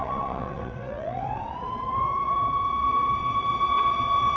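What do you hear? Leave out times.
Emergency vehicle siren wailing over a low traffic rumble.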